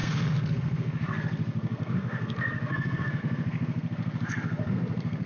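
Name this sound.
engine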